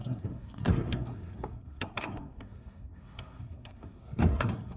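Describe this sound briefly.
Metal clanks and rattles from the depth-adjustment pin and linkage of a no-till seed drill being reset by hand.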